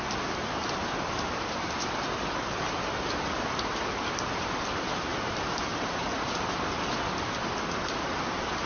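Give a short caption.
Steady rain, an even hiss with scattered sharp ticks of single drops, no thunder.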